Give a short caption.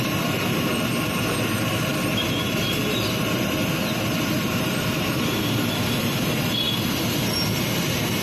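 Steady rushing noise of deep-frying: kachoris cooking in a large iron kadhai of hot oil over its burner.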